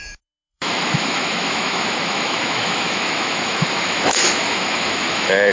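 A single sharp crack of a golf club striking the ball on a tee shot, about four seconds in, over steady faint outdoor ambience. The club is not a driver.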